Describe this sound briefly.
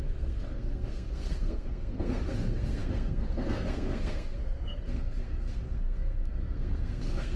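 NJ Transit commuter train heard from inside the passenger car at speed: a steady low rumble of wheels on rail.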